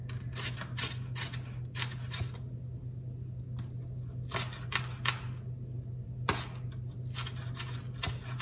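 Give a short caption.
Chef's knife chopping vegetables on a wooden cutting board.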